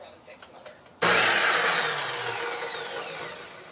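Kobalt sliding miter saw's motor switched on with a sudden loud start about a second in, then winding down, its whine falling slowly in pitch and fading.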